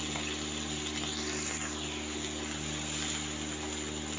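Carrot strips frying in oil in a non-stick pan: a steady sizzle over a constant low hum.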